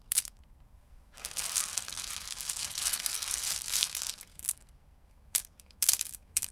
Sound effects > Natural elements and explosions
ROCKMvmt Handling smooth garden pebbles
Picking up smooth garden pebbles, dropping them onto a large cement paver then dragging/scraping them off by hand.
rubble, scraping